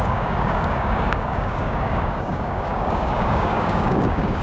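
Steady low rumble of nearby highway traffic mixed with wind on the microphone, with a few footsteps crunching on gravel.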